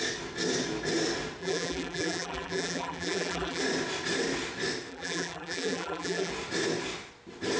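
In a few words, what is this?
back saw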